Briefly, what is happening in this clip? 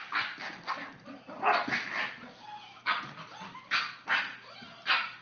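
Dogs barking in play.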